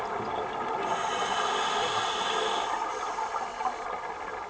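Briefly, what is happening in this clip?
Underwater recording with a scuba diver's breathing.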